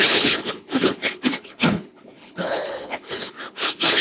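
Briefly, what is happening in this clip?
Close eating sounds.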